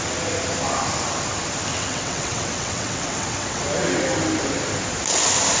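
One sharp crack of a badminton racket striking a shuttlecock near the end, ringing on briefly in the hall.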